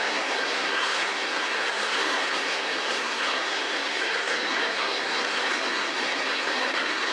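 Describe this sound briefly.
Empty coal gondola cars of a freight train rolling past at a steady speed: the even, unbroken noise of steel wheels running on the rails.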